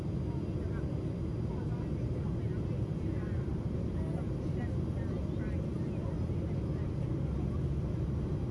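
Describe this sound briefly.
Steady low roar inside the cabin of a Boeing 787-8 in flight: airflow over the fuselage and the hum of its two GEnx-1B turbofan engines, even and unchanging.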